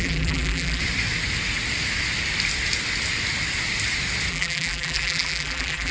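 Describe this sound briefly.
Heavy rain pouring steadily onto wet pavement.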